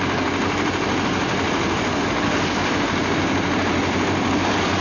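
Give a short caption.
Fiat-Kobelco hydraulic excavators working in gravel: the large diesel engines run steadily under load while the boom and bucket dig and lift.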